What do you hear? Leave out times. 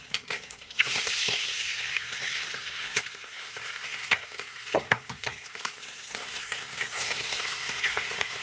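Eggs and turkey bacon frying in olive oil on an electric griddle.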